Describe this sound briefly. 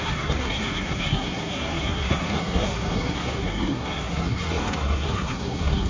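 Wind buffeting the microphone in a steady, uneven rumble, over a constant rush of open water.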